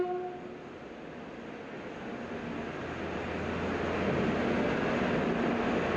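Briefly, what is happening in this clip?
Road-rail vehicle running on the rails inside a tunnel, its engine rumbling steadily.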